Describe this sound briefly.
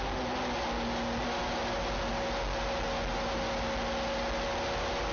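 Simca racing saloon's engine under race load, heard from inside the cockpit. Very loud throughout.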